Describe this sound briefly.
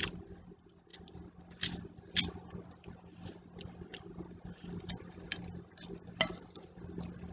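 A fork clinking and scraping against a dinner plate while someone eats, in scattered sharp clicks.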